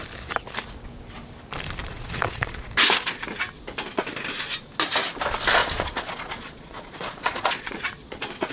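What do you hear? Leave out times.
Irregular clatter of charcoal briquettes and a thin stainless-steel fire-grill plate being handled: briquettes knocking and crunching against the metal, and the sheet rattling and scraping as it is slid into its stand, loudest in a few sharp clusters.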